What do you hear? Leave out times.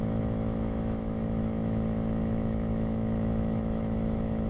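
Honda Grom's 125cc single-cylinder engine running hard at high revs under the rider.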